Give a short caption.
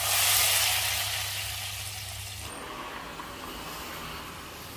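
Hot-oil tarka poured from a frying pan into a pot of daal, hissing loudly as it hits the liquid.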